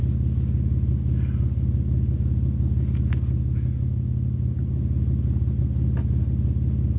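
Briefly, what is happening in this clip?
A vehicle engine idling steadily with an even, low rumble, with a couple of faint clicks over it.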